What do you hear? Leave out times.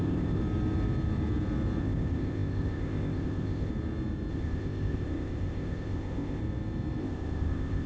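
Steady flight-deck noise of an Avro RJ100 in its climb: rushing airflow and the hum of its four Honeywell LF507 turbofans at climb thrust, with a few constant steady tones.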